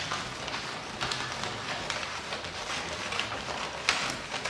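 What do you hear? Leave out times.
Brown kraft wrapping paper rustling and crackling as it is handled and cut with scissors.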